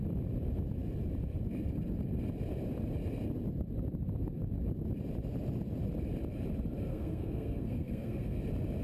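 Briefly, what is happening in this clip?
Steady low rush of wind on the microphone of a camera riding on a moving motorcycle, with the bike running underneath at cruising speed.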